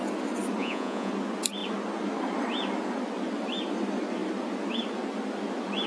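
A faint high chirp, repeated about once a second over a steady hiss, from a small animal calling in the night field. One sharp click about one and a half seconds in.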